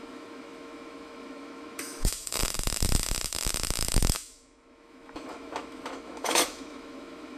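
MIG welder tack-welding a steel angle-iron bracket: about two seconds of dense arc crackle that starts a couple of seconds in and cuts off sharply when the trigger is released. A few light clicks and knocks follow.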